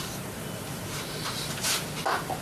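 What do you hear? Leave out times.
Pen tip tapping and clicking against the glass of an interactive touchscreen board while writing letters and drawing lines: a string of sharp, irregular taps.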